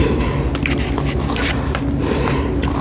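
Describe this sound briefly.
Close-up mouth sounds of a person eating fettuccine Alfredo with shrimp: wet chewing and smacking with many small clicks.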